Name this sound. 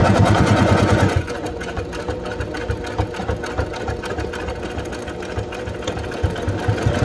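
sewing machine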